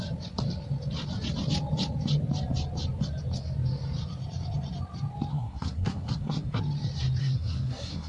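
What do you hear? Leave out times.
Oil pastel stroked quickly back and forth across paper in many short, scratchy strokes, over a steady low hum.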